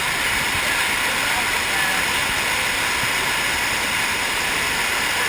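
Small waterfall pouring down a rock chute into a pool: a steady rush of falling, churning water.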